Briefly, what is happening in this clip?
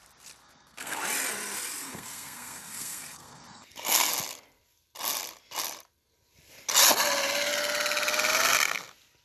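Brushless electric motor of a radio-controlled snowmobile whining as it drives its track through deep snow, heard in several short clips cut together.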